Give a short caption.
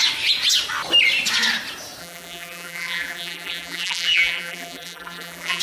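Birds chirping and calling: many quick, high chirps in irregular runs, with a few calls that slide downward in pitch.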